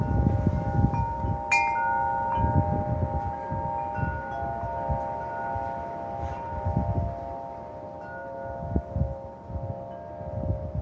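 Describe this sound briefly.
Wind chimes stirred by gusts, several tones ringing and overlapping.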